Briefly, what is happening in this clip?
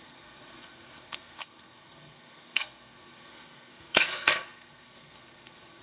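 Knife blade tip working a small screw out of an aluminium dock's base: sparse small metallic clicks and scrapes.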